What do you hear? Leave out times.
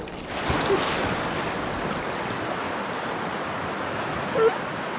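Whitewater rushing around a packraft as it runs into a river rapid.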